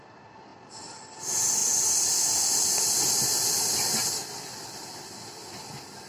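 Loud high-pitched air hiss, lasting about three seconds, from a Russian passenger coach rolling slowly past, with a shorter, fainter hiss just before it. The coaches' wheels rumble steadily on the rails underneath.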